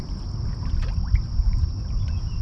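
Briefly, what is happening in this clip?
Kayak moving through a marsh channel: low wind and water rumble.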